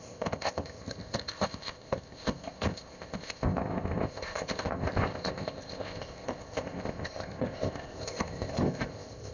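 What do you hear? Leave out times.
Hand-work noises of wiring an outdoor power point.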